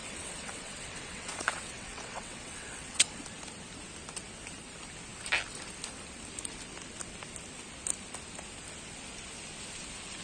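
Small fish flopping on wet mud after being tipped from a wire fish trap: scattered short wet slaps and ticks, the loudest about 3, 5 and 8 seconds in, over a steady hiss.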